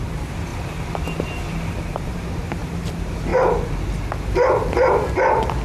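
A dog barking, a run of about five short barks beginning a little past halfway, over a steady low rumble of background noise.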